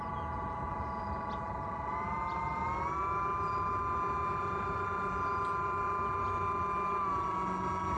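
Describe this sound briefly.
Twin propeller motors of a small radio-controlled fan-boat drone, a steady whine whose pitch rises and falls in steps with the throttle.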